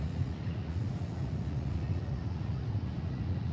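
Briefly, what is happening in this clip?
A diesel locomotive rumbling steadily as it approaches slowly along the track, a continuous low drone with no horn.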